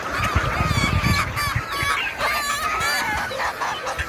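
A flock of chickens and gamefowl roosters calling over one another, many short overlapping squawks and calls, with one sharp knock near the end.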